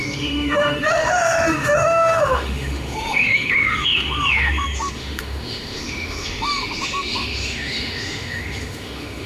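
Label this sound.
rooster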